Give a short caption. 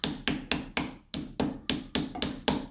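Claw hammer driving in a small pine filler piece between spindle tops under a handrail, pinning it in place.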